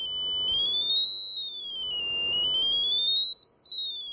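Small speaker driven by a single-transistor class A amplifier, sounding a pure sine-wave tone from an oscilloscope's function generator. The high whistle-like pitch glides down, up, down and up again with brief holds in between as the generator's frequency knob is turned.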